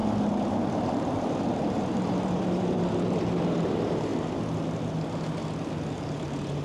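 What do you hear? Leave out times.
City street traffic noise.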